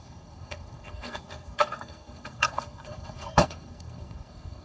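Sharp metal clinks and light scrapes of a brass simmer ring being fitted over a lit brass alcohol stove burner and its sliding cover set, turning the flame down to a simmer. About half a dozen clinks, the loudest about three and a half seconds in.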